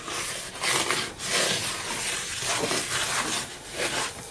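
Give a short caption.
A spoon stirring and scraping stiff ginger biscuit dough in a mixing bowl, working dry flour into the wet treacle mixture.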